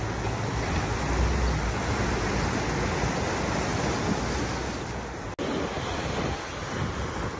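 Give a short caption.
Ocean surf breaking and washing up a rocky sand beach, with wind rumbling on the microphone.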